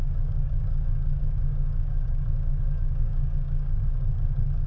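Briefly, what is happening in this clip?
Car engine idling: a steady low rumble that does not rise or fall.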